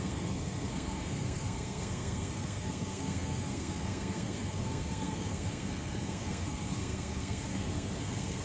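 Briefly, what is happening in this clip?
Steady drone of running machinery: a low hum with a thin, constant whine above it, unchanging throughout.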